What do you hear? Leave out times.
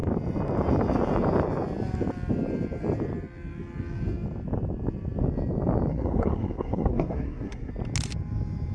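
Phoenix Decathlon .46 radio-controlled model plane's engine and propeller droning in flight, the pitch gliding up and down as it passes overhead. Heavy wind buffeting on the microphone is mixed in.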